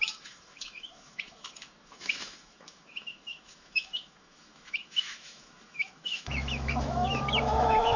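Baby chicks peeping in a brooder, many short high chirps. After a cut about two-thirds in, adult hens cluck in a coop over a steady low hum.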